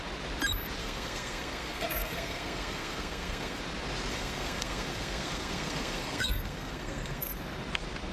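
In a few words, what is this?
hiss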